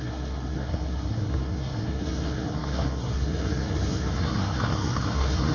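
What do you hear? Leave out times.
Pitts Special biplane's piston engine and propeller running at taxi power, growing louder as the plane approaches.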